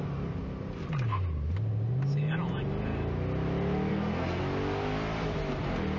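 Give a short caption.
2013 Camaro SS 1LE's 6.2-litre LS3 V8 at full throttle on a timed acceleration run, heard from inside the cabin.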